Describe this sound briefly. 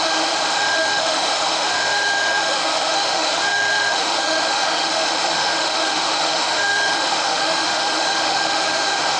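300 W hot air gun running continuously, its fan blowing a steady rush of air with a constant high tone over it, as it heats an SMD chip on a circuit board for desoldering.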